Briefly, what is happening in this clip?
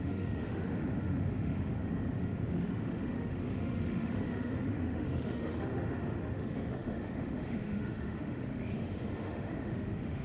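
Florida East Coast Railway freight train of double-stack container cars rolling past: a steady, loud rumble of steel wheels on rail, with thin squealing from the wheels.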